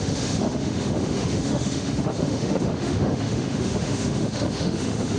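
Steady rumble of a moving train's wheels on the track, heard from aboard, with wind buffeting the microphone and a few faint clicks.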